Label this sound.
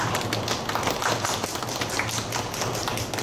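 clapping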